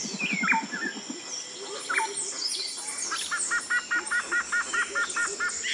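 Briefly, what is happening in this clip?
Wild-animal soundscape that starts after a brief silence: many short bird chirps and calls.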